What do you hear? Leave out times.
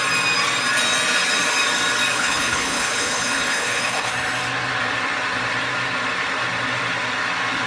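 Band saw cutting through a frozen grouper: a steady machine whir with a harsher hiss while the blade is in the fish.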